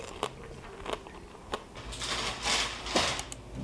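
Cutlery tapping on dishes: a few light clicks, then a stretch of rustling with short clinks.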